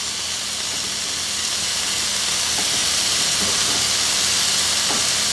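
Marinated paneer cubes sizzling in ghee in a nonstick pan: a steady hiss that grows slowly louder.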